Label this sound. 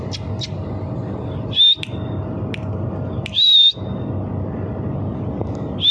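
whistle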